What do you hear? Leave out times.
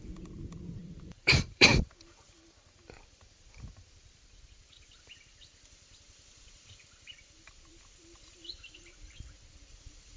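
Handling noise from a scoped rifle: a low rumble while the gun is swung into position.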